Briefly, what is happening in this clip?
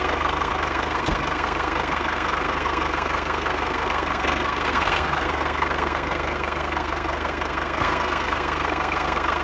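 An engine idling steadily with a regular knock, in the manner of a diesel engine, starting abruptly.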